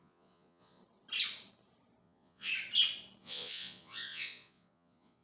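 Pet budgerigars giving harsh, scratchy chirps and squawks in short bursts: one about a second in, then a louder run of calls between about two and a half and four seconds in.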